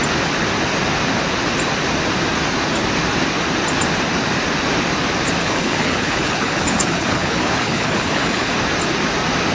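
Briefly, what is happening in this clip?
Brooks Falls waterfall: river water pouring over the falls in a steady, unbroken rush.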